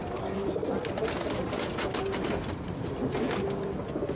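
Domestic pigeons cooing low in a loft, with sharp clicks and taps scattered through.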